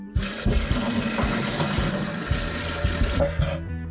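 Water running from a tap for about three seconds, starting and stopping abruptly.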